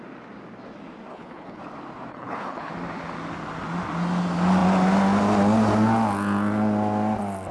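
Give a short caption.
Rally car engines revving hard as the cars drive a snow-covered stage one after another, the pitch climbing and falling repeatedly with the gear changes.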